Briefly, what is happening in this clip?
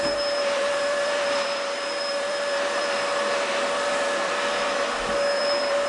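Pan of rolled oats boiling hard on a glass-top electric stove, a steady hiss of bubbling with a steady hum running under it.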